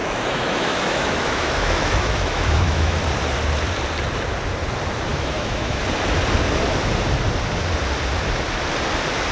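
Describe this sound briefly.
Ocean surf on a beach.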